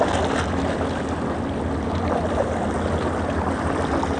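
Small sea waves washing and lapping against coral rocks, an even crackling wash with a steady low hum underneath.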